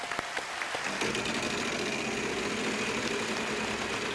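A large game-show prize wheel spinning, its pointer flapper clicking rapidly against the pegs, over studio audience applause. A steady hum joins about a second in.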